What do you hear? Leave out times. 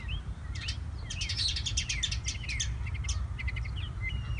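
Several birds chirping and singing.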